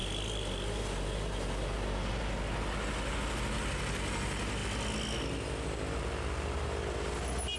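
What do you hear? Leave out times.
Heavy diesel trucks, Hino 500s among them, driving past at low speed, their engines running in a steady low hum amid road traffic.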